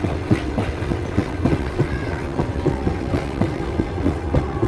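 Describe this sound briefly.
Russian Railways passenger coaches of a long train rolling past, a steady rumble with the wheels clicking over the rail joints all through.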